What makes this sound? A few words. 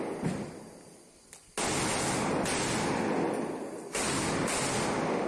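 firecracker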